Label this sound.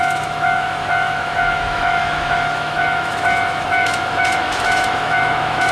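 level crossing bell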